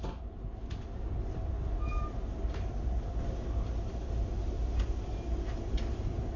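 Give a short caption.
Steady low rumble of an Amtrak passenger train car riding along the rails, heard from inside the car, with a faint steady hum.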